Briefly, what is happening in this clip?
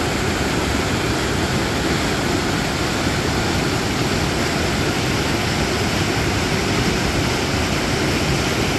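Water pouring over a river weir and churning through white-water rapids below: a loud, steady rush that never changes, heaviest in its low rumble.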